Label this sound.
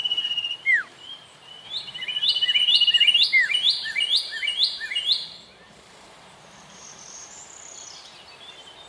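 bird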